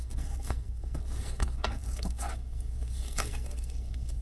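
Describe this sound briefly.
Double-sided adhesive tape being handled and pressed onto a laptop's plastic display back cover by gloved hands: scattered small taps, scrapes and tape crackle at irregular moments, over a steady low hum.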